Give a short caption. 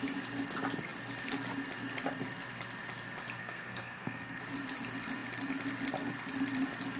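Thin stream of tap water running faintly from a bathroom faucet into a sink, with frequent small irregular ticks and splashes as a Bengal cat laps at the stream with its tongue.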